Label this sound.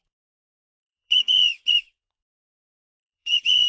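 whistle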